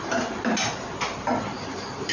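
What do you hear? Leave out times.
Metal slotted serving spoon clinking and scraping against a coated cooking pan and a ceramic plate as cooked rice is scooped out and served.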